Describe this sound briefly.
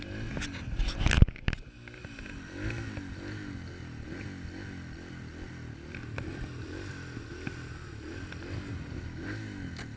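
Dirt bike engine idling, its note wobbling slightly up and down.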